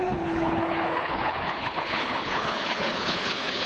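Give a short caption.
Jet engine noise from a formation of F-16 Fighting Falcons flying overhead: a loud, steady rushing noise.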